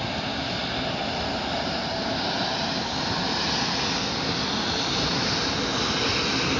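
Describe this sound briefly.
Container freight train behind an electric locomotive passing through, its wagon wheels rumbling on the rails.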